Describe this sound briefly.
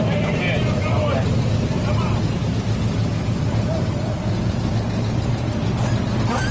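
A vehicle engine running and revving, its pitch stepping up and down.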